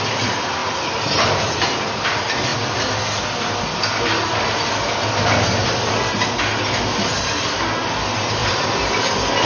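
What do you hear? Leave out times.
Gari frying machine running: its motor-driven cross-shaped stirring arms sweep and scrape around the empty stainless-steel pan with a steady hum and scattered metallic clinks.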